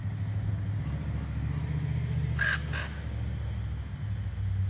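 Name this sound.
raven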